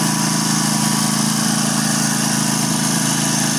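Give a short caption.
Cub Cadet LT1050 riding mower's Kohler Courage 23 engine running steadily.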